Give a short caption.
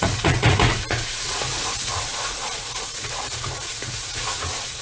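Spice paste sizzling steadily in hot oil in a pan as a spatula stirs it.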